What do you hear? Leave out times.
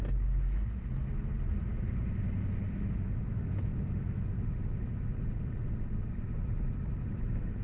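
1988 Ford F-250's 7.3 IDI diesel engine running as the truck drives slowly, heard from inside the cab.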